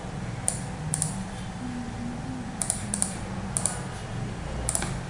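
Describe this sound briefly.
Scattered sharp clicks from a computer keyboard and mouse, about eight in all, some singly and some in quick pairs, over a steady low hum.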